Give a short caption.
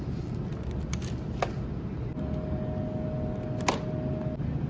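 Low rumble and rattle of a wire shopping cart, with plastic-wrapped groceries being handled inside it and a few sharp clicks.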